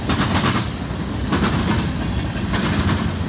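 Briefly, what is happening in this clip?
Freight train of tank cars and covered hopper cars rolling past at close range, its steel wheels clacking over rail joints in a steady run of sharp clicks over a continuous low rumble.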